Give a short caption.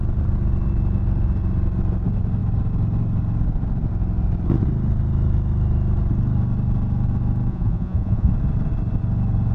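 2022 Indian Chief Bobber Dark Horse's Thunderstroke 116 V-twin on its stock exhaust, running steadily at road speed.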